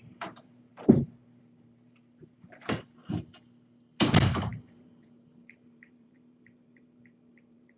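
A room door being handled and shut: a run of knocks and thumps, the loudest about half a second in, then a short rushing sweep about four seconds in. Faint, even ticks follow, about three a second.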